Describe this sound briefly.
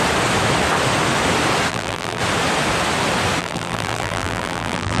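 Mountain stream cascading down over rocks.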